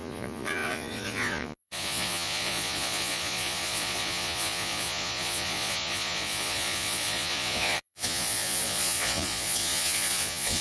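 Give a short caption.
Masala sizzling as it fries in oil in a kadhai, with a steel ladle stirring and scraping it against the pan; the fat is separating from the masala.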